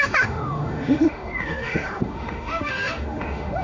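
Children's voices and chatter in the background, with two short, loud shrieks near the start.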